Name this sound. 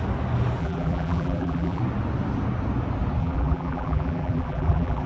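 traffic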